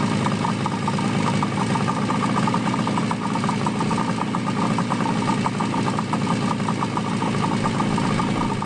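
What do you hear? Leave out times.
Suzuki GT185's two-stroke twin engine running steadily.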